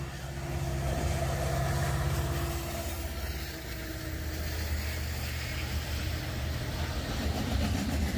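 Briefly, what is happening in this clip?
Union Pacific 1943, an EMD SD70ACe diesel locomotive, approaching and passing.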